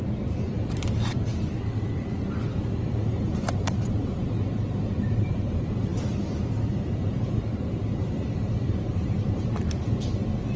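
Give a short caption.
Steady low hum of open refrigerated supermarket display cases. A few short clicks and crackles come from plastic-wrapped meat trays being handled.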